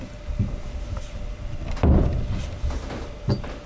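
Handling noises of white wooden changing-table rails and side pieces being fitted together by hand: light taps and knocks, one heavier thump about two seconds in, and a sharp click near the end.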